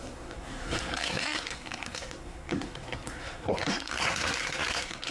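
Plastic bag crinkling in bursts as it is pulled off a radiator, with a single knock about three and a half seconds in.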